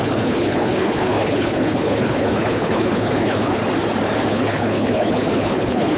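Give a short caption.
Ferry under way: a steady drone with a constant low engine hum under wind and water noise.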